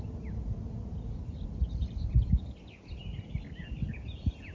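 Small birds chirping and twittering, a few short calls at first and a busier run of chirps in the second half, over a low wind rumble on the microphone. A few soft low thumps come through, the loudest about halfway in.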